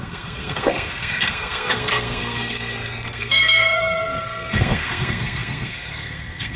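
Engine of a trolley-mounted air compressor running with a rough, steady low rumble. About three and a half seconds in, a clear bell-like ding sounds over it and rings for about a second.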